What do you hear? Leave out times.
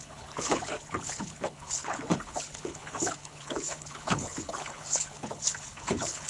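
Small waves lapping and slapping against the hull of a small boat in irregular knocks and splashes.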